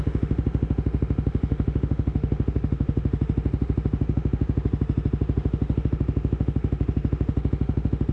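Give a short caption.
Motorcycle engine idling steadily at a stop, its pitch unchanging.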